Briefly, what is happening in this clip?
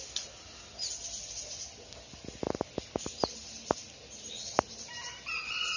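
Small birds chirping and twittering throughout.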